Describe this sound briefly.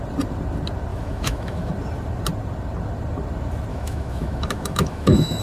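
DeWalt cordless drill/driver driving a screw into the fiber terminal's mount.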